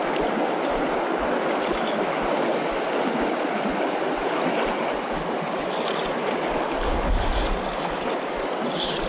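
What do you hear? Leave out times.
Steady rush of a small creek's flowing water.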